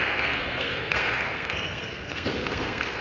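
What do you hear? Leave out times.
Table tennis ball clicking against rackets and table during a rally: several faint, sharp clicks spaced irregularly over a steady hiss.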